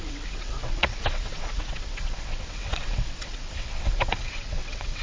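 Footsteps on a dry dirt and grass bank: a few irregular scuffs and sharp taps over a low rumble.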